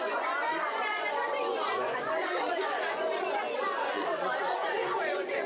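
Steady, overlapping chatter of many voices, young children and adults talking at once in a crowded room, none of it clear enough to make out words.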